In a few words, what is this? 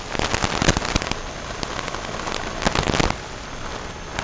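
radio static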